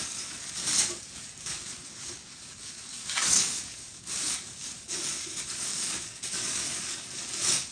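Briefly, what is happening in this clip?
Packing material in a cardboard box rustling and crinkling as items are dug out and unwrapped by hand.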